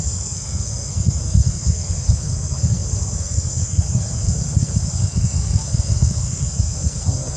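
Steady high-pitched insect chorus droning, with an uneven low rumble underneath.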